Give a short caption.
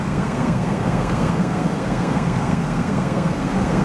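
Steady low mechanical drone of shipboard machinery.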